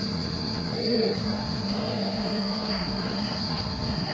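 Steady high-pitched trilling of insects, unbroken throughout, with a couple of faint short tones about one and two seconds in.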